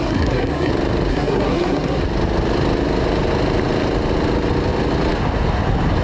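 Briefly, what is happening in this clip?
Go-kart engine heard from on board, its pitch climbing along each straight and dropping away several times as the driver lifts off for the corners. Low rumble and wind run underneath.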